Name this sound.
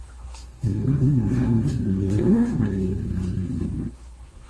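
cat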